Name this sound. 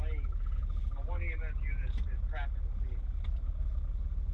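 fire truck engine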